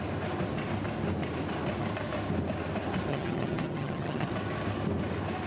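A samba bateria (Brazilian percussion band) playing a steady, dense groove: bass surdo drums under snare drums and hand percussion.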